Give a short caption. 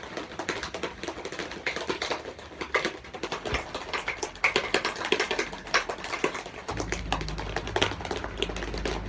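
Whey protein powder and water being shaken hard in a plastic shaker bottle.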